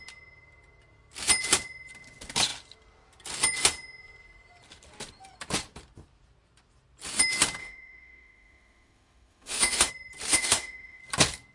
Cash Register,Sale Sound, old shop.stereo
Old cash-register open and close the sound of successful sale played a few times, little background sounds from the street nearby but rather clean.
Recorded using pair of cardoid condensers X/Y